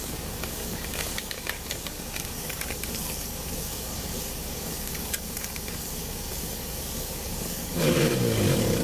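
Vehicle engine idling steadily, heard from inside the cab, with scattered light ticks early on. Near the end comes a louder engine rev, about a second long, that falls in pitch.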